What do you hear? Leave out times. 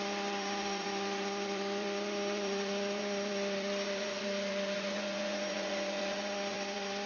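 CNC router running, its spindle giving a steady whine of several held tones while the cutter routes a curved profile through a black sheet, with an even cutting noise underneath.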